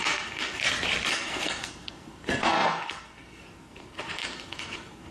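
Scissors snipping through a plastic candy sachet, with the wrapper crinkling in short crackly clicks and one sharper, louder snap about two and a half seconds in.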